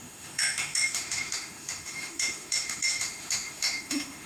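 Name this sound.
spoon and glass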